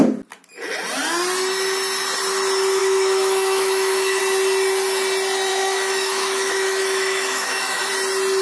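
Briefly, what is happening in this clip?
Ginzzu cordless handheld vacuum cleaner switched on.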